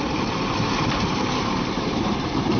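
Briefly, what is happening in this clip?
Garbage truck running, its engine a steady drone broken by repeated sharp clanks or hisses as it works.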